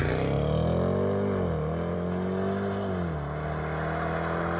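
Jaguar F-Pace SVR's supercharged 5.0-litre V8 pulling away hard from a launch-control start, its note climbing through the revs and dropping at two quick upshifts, about one and a half and three seconds in. The sound cuts off suddenly near the end.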